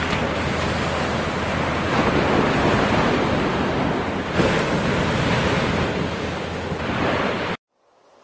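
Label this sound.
ocean waves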